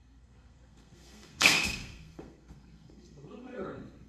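Bat hitting a pitched softball: one sharp crack about one and a half seconds in that trails off over half a second. A lighter knock follows just under a second later.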